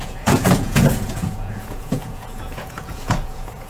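Knocks and thuds of sealed cardboard card boxes being handled and shifted on a table: one sharp knock about half a second in, a short cluster of softer knocks right after, then two single knocks later.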